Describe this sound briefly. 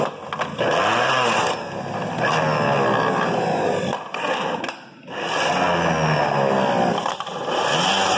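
Electric juicer running as apple pieces are fed through it.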